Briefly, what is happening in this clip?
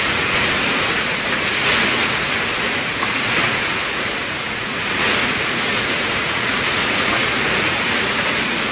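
Typhoon wind and heavy rain.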